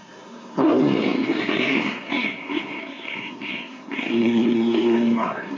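Hard laughter: a loud falling squeal about a second in, then breathy, wheezing laughs, and a held vocal note near the end.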